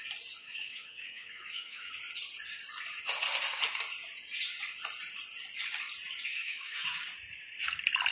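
Pot of water with whole spices heating on the stove: a steady hiss with fine crackling from small bubbles as it comes toward the boil.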